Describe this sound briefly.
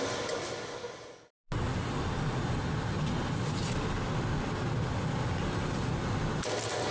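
A steady hum from an induction cooker under a steel pan of broth, with scattered clicks and stirring noises from wooden chopsticks in the pan.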